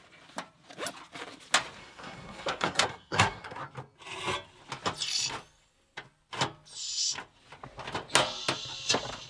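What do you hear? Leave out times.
Hands working a built-in butane cassette stove: irregular knocks, clicks and scrapes as its lid and panels are handled and a gas canister is fitted into its compartment.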